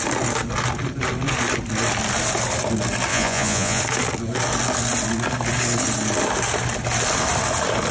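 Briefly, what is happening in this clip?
Broken ceramic tile pieces being stirred and sifted by hand, clinking and rattling against each other in a dense, continuous clatter with a few brief pauses.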